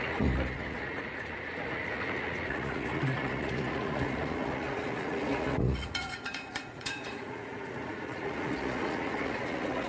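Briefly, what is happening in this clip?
Tractor engine powering a borewell drilling rig, running steadily and loudly. Three heavy knocks stand out above it.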